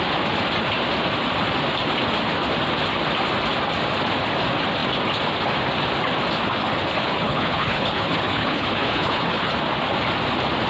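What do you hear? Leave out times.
Heavy rain falling steadily on puddled pavement and plant leaves, a constant even patter with scattered sharper drop ticks.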